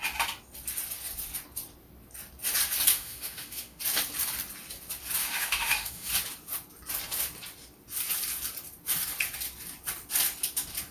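Crispy fried pig's head (crispy ulo) crackling as it is torn apart by hand and its crisp skin is chewed, in irregular crunchy bursts.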